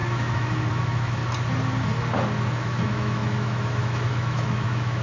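A steady low machine hum, with a faint sizzle of green chilli sambal frying in oil in a wok and a single light metal clink about two seconds in.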